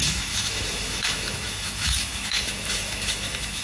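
A handful of faint, sharp plastic clicks, spread a second or so apart, as the small LED torch head of a folding walking cane is handled and its switch pressed.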